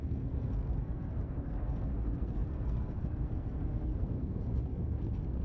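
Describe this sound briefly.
Lotus Elise Series 3's four-cylinder engine pulling hard on a track lap, heard from the open cockpit with wind rushing over the microphone.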